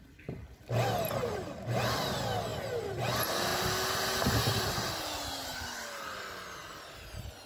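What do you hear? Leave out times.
Electric drill with a hole saw boring a hole through a car's body panel.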